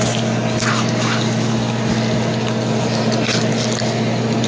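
Boxer puppy mouthing and chewing a pacifier toy on bedding. Faint wet clicks and rustles, the sharpest about a second in and again around three and a half seconds, over a steady low hum.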